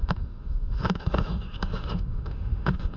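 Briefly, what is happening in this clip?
Wind buffeting the microphone on a sailboat deck, with irregular clicks and knocks from a cockpit sheet winch and its line being worked by hand.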